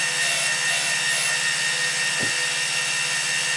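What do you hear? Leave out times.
Metal lathe running while a cutting tool works copper bar stock, a steady machine whine with cutting noise.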